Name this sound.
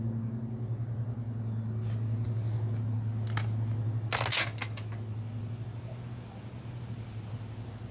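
insects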